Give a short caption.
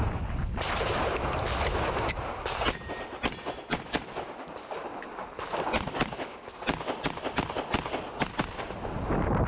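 Pistol fired rapidly in practical shooting: dozens of sharp shots in quick pairs and strings, with short breaks between the strings.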